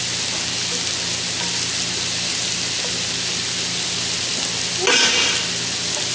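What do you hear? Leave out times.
Beef cubes searing in butter in a frying pan, a steady sizzle. Over it a spatula knocks and scrapes against the pans a few times.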